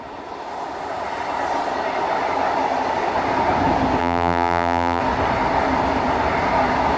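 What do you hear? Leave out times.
A PKP Intercity passenger train running through the station.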